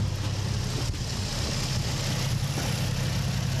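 Nissan 350Z's VQ35DE V6 engine idling steadily at an even pitch.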